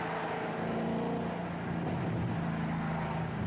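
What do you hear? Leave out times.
Mercedes-Benz C63 AMG Black Series 6.2-litre V8 with an IPE aftermarket exhaust, heard from inside the cabin while driving: the revs climb in several short pulls and drop back on each shift or lift of the throttle, with stretches of steady cruising between.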